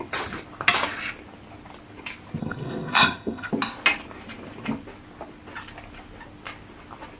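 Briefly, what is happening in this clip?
Two people eating: scattered wet chewing and lip-smacking sounds, with short clinks of a fork and fingers against ceramic plates.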